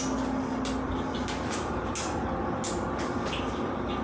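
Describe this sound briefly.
Chewing a mouthful of chicken burrito close to the microphone.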